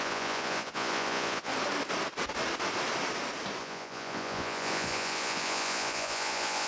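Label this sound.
rain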